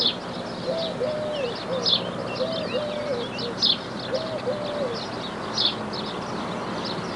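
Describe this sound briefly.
Outdoor birdsong.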